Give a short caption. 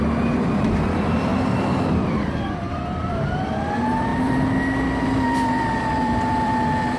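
Front-loader garbage truck working its hydraulics.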